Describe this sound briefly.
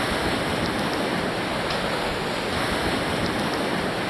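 Steady wash of ocean surf on a beach.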